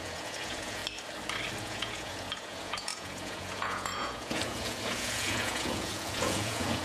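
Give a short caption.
Chickpeas, spices and freshly added yoghurt sizzling in hot oil in a wok while a spatula stirs and scrapes against the pan, with frequent small clicks.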